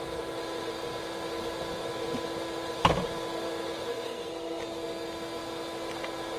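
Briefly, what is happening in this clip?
A small electric motor running with a steady hum at one unchanging pitch.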